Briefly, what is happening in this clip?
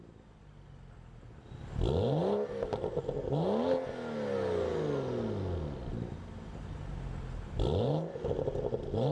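2011 BMW 335i turbocharged inline-six revved repeatedly in park.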